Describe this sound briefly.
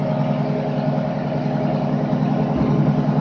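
Front-load garbage truck engine running steadily.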